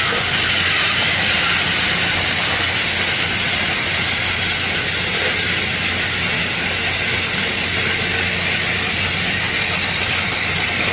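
A small motor running steadily: an even, unchanging whirring hiss over a low hum.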